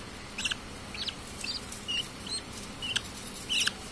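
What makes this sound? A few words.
budgie chick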